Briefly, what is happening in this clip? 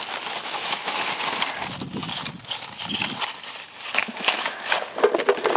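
Plastic toy trucks pushed along over dry leaf litter, dirt and grass: wheels crunching through the leaves and the plastic bodies rattling, in uneven stretches with short pauses.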